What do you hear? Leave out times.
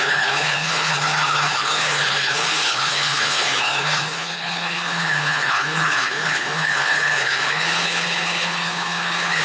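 Electric angle grinder with a wire wheel scouring rust and old paint off a steel boiler drum, with a continuous rasping scrape over the motor's whine.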